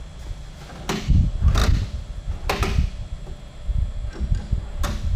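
Footsteps on a concrete floor: about five sharp, spaced steps over a steady low rumble.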